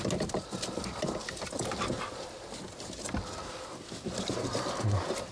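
Wiring and plastic plugs being handled behind a car's head unit as the cables are repositioned: irregular light clicks, taps and rustling of cables against plastic.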